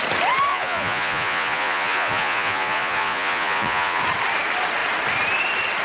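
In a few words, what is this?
audience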